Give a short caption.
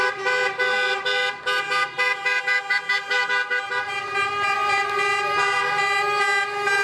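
Car horns from a slow procession of cars, several horns sounding at once in long held blasts, in a street celebration of an election win.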